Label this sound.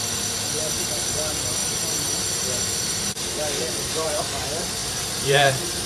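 insects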